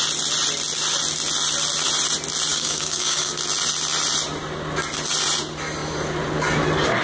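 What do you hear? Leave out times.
MIG welding arc crackling and hissing steadily while a bead is laid on a steel bracket.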